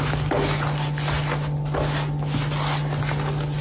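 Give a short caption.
Hands kneading soft dough in a plastic bowl: quiet squishing and pressing with a few light knocks.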